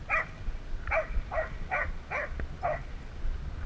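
A dog barking six times in quick succession, over a steady low rumble.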